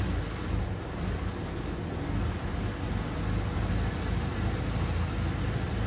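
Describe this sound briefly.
Honda D16Y8 1.6-litre four-cylinder engine idling steadily.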